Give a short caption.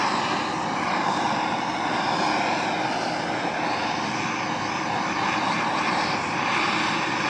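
Handheld gas torch burning with a steady, continuous rushing hiss as its flame is swept over pine boards to scorch the grain.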